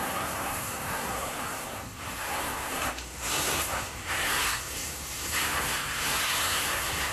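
Knife cutting along a shad on a plastic cutting board: a series of rasping strokes through the scales and skin, the separate strokes clearest in the second half.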